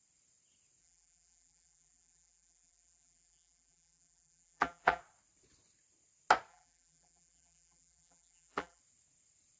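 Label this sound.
wood strikes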